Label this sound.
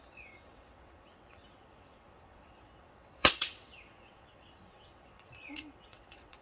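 shot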